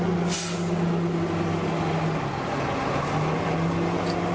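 Diesel engine of a 5-ton 6x6 army truck running steadily up close, its pitch dipping briefly about halfway through and recovering, with a short hiss about half a second in.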